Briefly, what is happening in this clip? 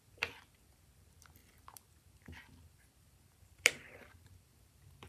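Glossy slime being pressed and pulled by hand in a glass tray, giving about five sharp, sticky pops and clicks at irregular intervals.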